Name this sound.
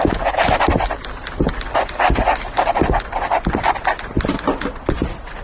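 knocks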